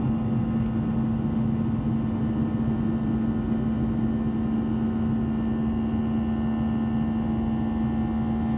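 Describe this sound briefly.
Boeing 737-800 cabin noise in flight: its CFM56-7B jet engines and the airflow around the fuselage make a loud, steady rush, with a constant low hum and a few fainter steady tones above it.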